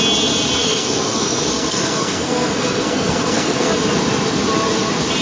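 Potato sticks deep-frying in a large karahi of bubbling oil: a steady sizzle, with street noise and voices behind it.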